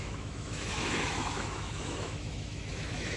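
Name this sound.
surf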